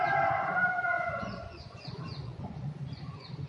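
A rooster crowing, one long call of about two seconds, followed by two quick series of short high chirps.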